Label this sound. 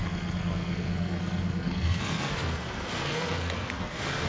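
car engine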